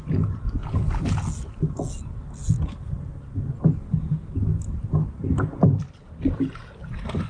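Water slapping and knocking irregularly against the hull of a plastic fishing kayak on choppy water, with a few sharper splashes.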